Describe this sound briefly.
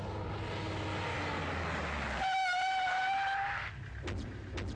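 A low rumble with a slowly falling tone.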